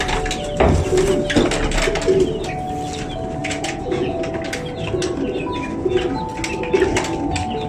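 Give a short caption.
Pigeons cooing, with a stream of quick high bird chirps and a few sharp knocks.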